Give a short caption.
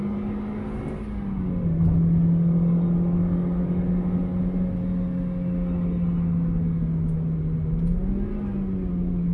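A 2001 Mazda MX-5's 1.8-litre four-cylinder engine, heard from inside the car, working through a lap. Its pitch falls as it slows.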